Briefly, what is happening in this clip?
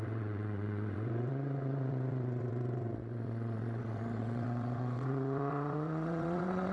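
Volvo S60R's turbocharged inline five-cylinder engine, heard through a 3-inch catless downpipe, straight pipe and Borla XR-1 muffler, while the car is driven.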